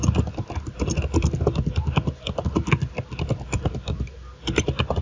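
Typing on a computer keyboard: a fast, uneven run of keystrokes, with a short pause near the end before a few more keys.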